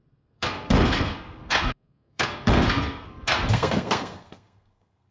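Sharpened ceiling fan blades striking a mannequin's head: about three loud bursts of rapid clattering hits, each about a second long, starting a second or so in.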